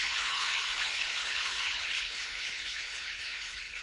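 Audience applauding, slowly dying away near the end.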